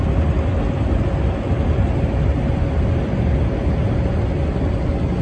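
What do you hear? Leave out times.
Steady low rumble of diesel semi trucks idling in a truck-stop lot.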